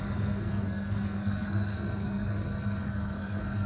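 Steady low hum with a light hiss behind it, from a motor running in a kitchen.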